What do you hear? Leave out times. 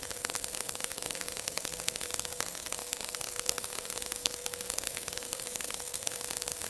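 V8 stock car engine running at speed, picked up by an in-car camera microphone as a harsh crackling hiss over a steady high engine note.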